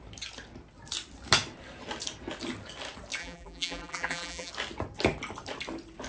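Close-miked wet chewing and mouth smacking of tough buffalo meat: an irregular run of short clicks and squelches, with a couple of louder smacks about one and a half seconds in and near five seconds.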